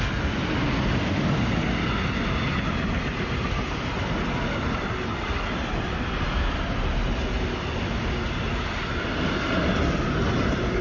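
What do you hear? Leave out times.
A train passing close by on the main line.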